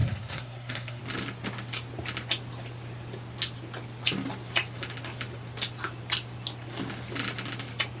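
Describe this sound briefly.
Close-up eating sounds of a person eating corn rice and dried fish by hand: small wet mouth clicks, chewing and lip smacks, with fingers scraping and pressing grains on a banana leaf.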